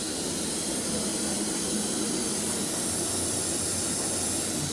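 Bathtub faucet running, water pouring from the spout into a tub of bubble-bath foam as a steady, even rushing hiss.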